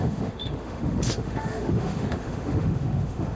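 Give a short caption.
Wind buffeting the microphone, an uneven gusty rumble, with faint voices in the background.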